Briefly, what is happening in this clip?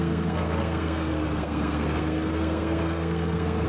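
Pitts biplane's piston engine and propeller running at low power on the ground, heard from the open cockpit.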